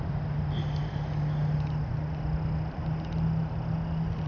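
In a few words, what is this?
engine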